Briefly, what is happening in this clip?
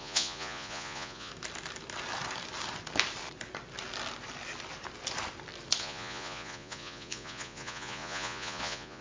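Laces being drawn through the eyelets of a 20-hole Steel Ranger leather boot and pulled tight, with irregular rustling and rubbing of leather and a few sharp ticks.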